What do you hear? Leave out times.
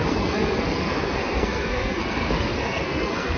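Ocean surf washing on the beach, with wind buffeting the microphone in low rumbling gusts and faint distant voices of beachgoers.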